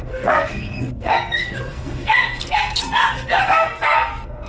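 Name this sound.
dog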